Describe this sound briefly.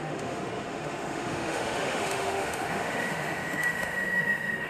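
MTH model R-40 subway train rolling along its track toward the microphone, its wheels and motor making a steady rumbling run.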